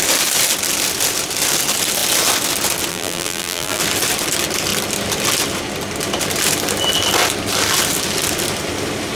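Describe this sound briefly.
Hands tearing crisp lettuce leaves and crinkling a thin plastic bag.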